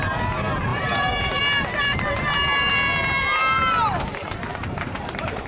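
A spectator yelling a long, drawn-out shout of encouragement to passing runners, held for about four seconds and falling off in pitch at the end, over a background of crowd noise.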